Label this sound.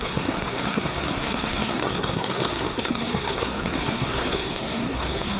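hotpot broth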